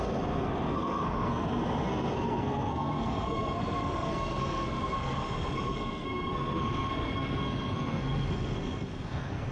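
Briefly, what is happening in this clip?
Los Angeles Metro Red Line subway train pulling into an underground station: a loud rumble.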